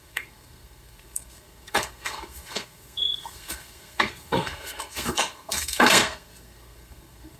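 Hands handling craft pieces on a plastic-covered table: a series of short rustles and light taps, with the loudest crinkle near the end.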